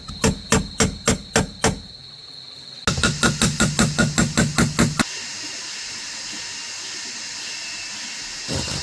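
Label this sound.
hammer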